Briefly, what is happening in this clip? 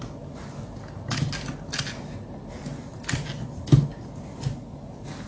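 Plastic parts of a large Weijiang Thunder Leader transforming robot toy clicking and tapping as they are handled and fitted together: about a dozen scattered light clicks.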